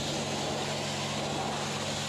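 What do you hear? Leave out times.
High-pressure jet wash lance spraying water onto a muddy dirt bike's knobbly tyre, chain and frame: a steady hiss of spray with a steady low hum underneath.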